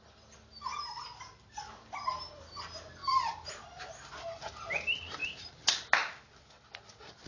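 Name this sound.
dog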